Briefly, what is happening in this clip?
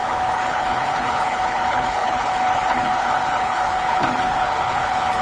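Steady hiss with a constant thin whine underneath, unchanging throughout.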